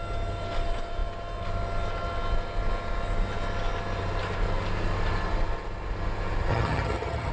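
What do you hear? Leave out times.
Case IH Magnum tractor's diesel engine running steadily under load as it pulls a corn planter across the field, a low rumble under a steady high whine.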